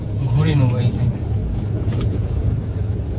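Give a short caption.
Suzuki car's engine running at low speed during a slow, tight turn, heard from inside the cabin as a steady low hum.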